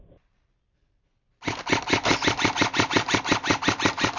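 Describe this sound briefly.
Airsoft electric gun firing on full auto.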